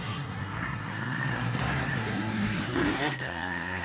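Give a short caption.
Motocross dirt bike engines revving hard, the pitch climbing and dropping again and again as the bikes accelerate, shift and back off.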